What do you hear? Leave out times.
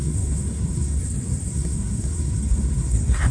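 Wind buffeting the microphone with a steady low rumble, over a constant high drone of insects.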